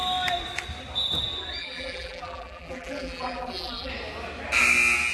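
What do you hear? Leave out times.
Basketball game in a gym: the ball bouncing on the hardwood court amid players' and spectators' voices in the echoing hall.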